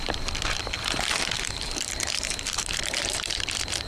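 Crinkling and rustling of plastic ration packaging as it is handled: a clear plastic bag is worked open and a wrapped chocolate bar is pulled out of it, giving a steady stream of irregular crackles.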